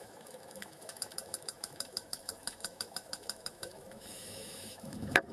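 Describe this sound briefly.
Scuba diver breathing through a regulator, heard underwater.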